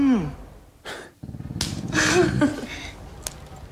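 A short hummed "mm" from a voice, falling in pitch, then a breathy sound about two seconds in, with a few faint clicks.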